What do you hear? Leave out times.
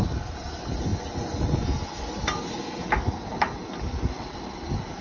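A wooden spoon stirring in a steel pot on a camp stove, knocking and scraping against the pot in a few light clicks.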